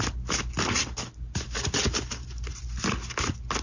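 A deck of homemade tarot cards being shuffled by hand: a run of short, irregular papery flicks and slaps as the cards slide against each other.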